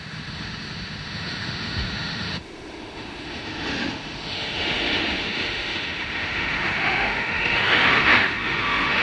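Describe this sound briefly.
Twin Turbo-Union RB199 turbofan engines of the Panavia Tornado prototype running on the ground.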